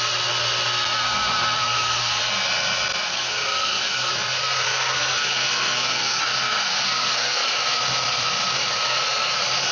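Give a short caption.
Electric rotary polisher running steadily, its white buffing pad pressed on a car's painted bumper to buff out scratches: a constant motor whine.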